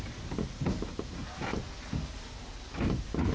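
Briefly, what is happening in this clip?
Knocks, clicks and scrapes of hands and a homemade tool working a car fuel pump's retaining ring into place.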